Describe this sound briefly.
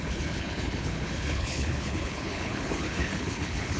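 Union Pacific freight train's cars rolling past close by: a steady rumble of steel wheels on rail, with repeated clicks over the rail joints.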